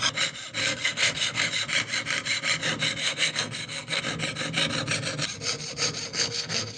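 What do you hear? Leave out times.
Jeweler's saw blade rasping up and down through thin metal sheet in fast, continuous strokes, piercing out the background of an engraved pendant design. A ringing whine rides on the strokes and changes pitch a few times as the cut moves.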